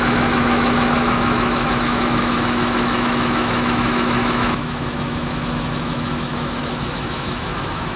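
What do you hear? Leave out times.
Honda Accord 3.0-litre VTEC V6 engine idling steadily.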